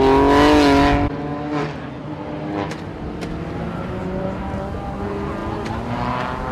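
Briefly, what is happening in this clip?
Sports car engines revving and accelerating away one after another.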